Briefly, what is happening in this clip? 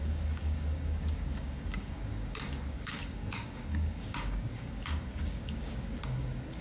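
Metal bean masher pressing roasted tomatoes and serrano chiles in a glass baking dish.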